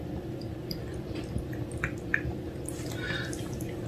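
Cat licking a liquid churu treat off a stick: soft, wet, irregular licking clicks over a faint steady hum.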